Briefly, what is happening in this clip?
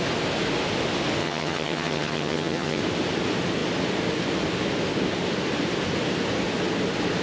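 Steady rush of a waterfall: a constant, even roar of falling water.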